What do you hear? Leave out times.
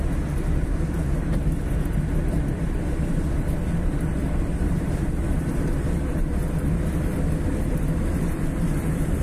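Steady road and engine noise of a car driving at speed, heard from inside the cabin: a constant low rumble with no change in pace.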